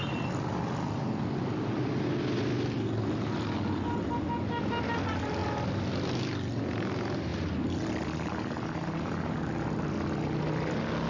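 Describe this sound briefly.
Many large touring motorcycles riding past in procession, their engines running together in a steady, loud din, with single bikes rising and falling in pitch as they pass.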